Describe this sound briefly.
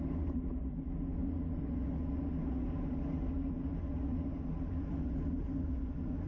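Steady rumble of wind buffeting and tyre-on-road noise, picked up by a camera mounted on a road bicycle riding fast along a highway.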